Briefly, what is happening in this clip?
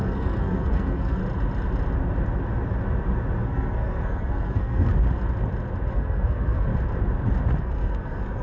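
Steady road and engine noise of a car driving, with the low rumble strongest throughout.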